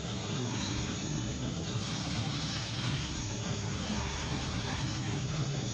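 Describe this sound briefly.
Fishing boat's engine running at a steady pace, with a constant rushing hiss over it.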